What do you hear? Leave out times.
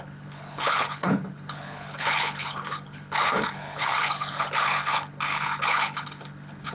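Small electric drive of a miniature model tugboat running in short irregular bursts, its propeller churning the water in a washbasin, with scraping noises and a few sharp knocks as the wooden hull bumps the basin.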